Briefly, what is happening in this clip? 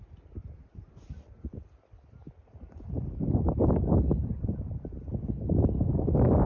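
Footsteps and rustling through dry grass and brush close to the microphone.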